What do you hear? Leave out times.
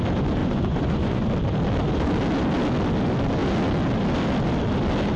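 Wind buffeting the outdoor nest camera's microphone: a loud, steady, low noise that stays unbroken throughout.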